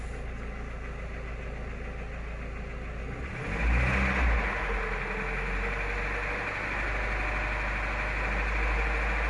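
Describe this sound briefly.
Toyota Prado 2TR-FE 2.7 L four-cylinder petrol engine running with a steady rhythmic knock, which is put down to worn crankshaft bearings.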